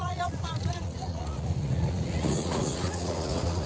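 Roller coaster ride heard from on board: a loud, steady rumble of wind buffeting the microphone and the train running along the track, with a rush of noise that swells about two and a half seconds in.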